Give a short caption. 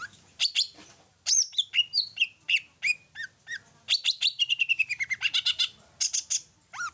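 Long-tailed shrike singing a varied run of quick chirps and downward-sliding whistles, broken by harsh buzzy phrases that slide down in pitch and one held buzzy note.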